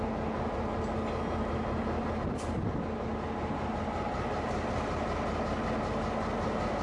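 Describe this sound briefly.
Diesel locomotive of the EMD R150 class running steadily close by, a constant low drone, with rail cars moving slowly past.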